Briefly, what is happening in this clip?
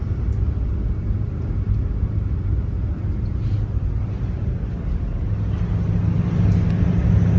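Steady low rumble of heavy diesel machinery.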